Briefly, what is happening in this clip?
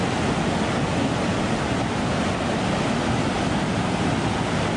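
Water rushing over a river weir: a loud, steady, unbroken rush of churning whitewater.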